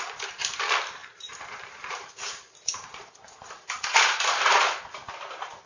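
A dog sniffing and nosing at a plastic treat-puzzle toy (Nina Ottosson Dog Tornado), shoving it across a tiled floor in a run of irregular noisy rustles and knocks, loudest about four seconds in.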